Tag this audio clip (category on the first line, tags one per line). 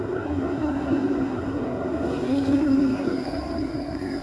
Sound effects > Vehicles
tram
transportation
vehicle